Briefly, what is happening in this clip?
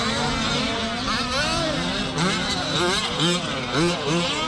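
Several large-scale RC race cars' small two-stroke engines running together on a dirt track, each repeatedly revving up and dropping off as the cars race, jump and brake.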